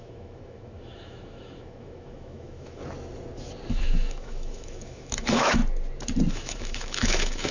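A thump about three and a half seconds in, then rustling and tearing as a 2022 Bowman Baseball jumbo card box is handled and its packaging torn open.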